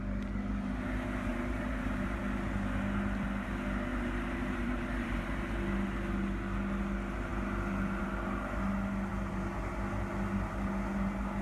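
Engine of a small inflatable motorboat running steadily at speed, a constant drone over the rush of water from the wake.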